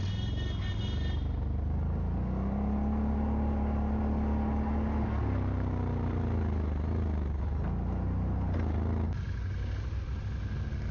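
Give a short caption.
Quad bike (ATV) engine running close to the microphone, its revs rising and falling several times as it rides.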